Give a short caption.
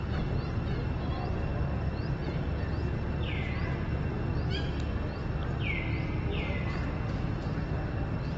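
Short, high animal calls, each one falling in pitch, repeated in small clusters of two or three over a steady background hiss.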